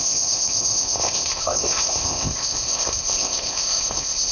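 Cicadas singing in a steady, high-pitched chorus.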